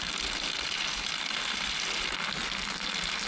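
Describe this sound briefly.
A faint, steady hiss with a few soft clicks scattered through it.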